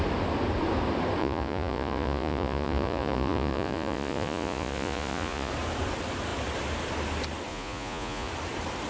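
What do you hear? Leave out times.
Steady rushing of river water, with a low rumble underneath.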